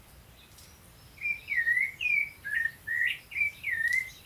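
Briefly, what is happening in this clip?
A sabiá thrush singing: three bouts of quick whistled notes, each note a short slurred rise and fall.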